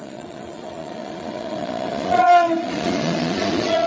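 Horn of a WAP7 electric locomotive sounding continuously as it approaches at speed, growing louder and dropping in pitch as it passes about two and a half seconds in. The ICF coaches then rush past with a rumble and wheel clatter.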